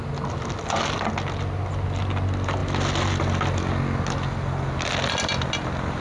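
Snail shells clicking and clattering against one another and against an aluminium pot as handfuls of snails are dropped in, with the busiest clatter about four and a half to five and a half seconds in.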